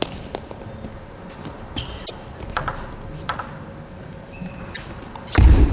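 Celluloid table tennis ball clicking sharply off bat and table a few times, spread out, then a much louder single thump with a deep low thud about five and a half seconds in.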